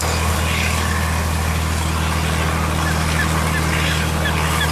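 The fishing boat's inboard engine running with a steady low hum. From about three seconds in, a bird calls over it in a quick series of short notes.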